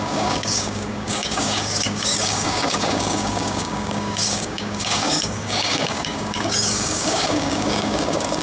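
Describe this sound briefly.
Radio-controlled scale rock crawler's electric motor and gears whining, the pitch wavering with the throttle, as it crawls over rocks.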